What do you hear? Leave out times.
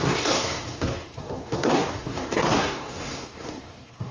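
Scissors cutting through the packing tape on a cardboard shipping box, with the cardboard scraping and rustling under the hands in irregular bursts and a few sharp snaps.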